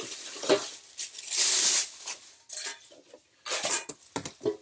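Plastic packaging rustling and crinkling, with irregular light knocks and clatters from unpacked parts being handled; the loudest stretch of rustling comes about one and a half to two seconds in.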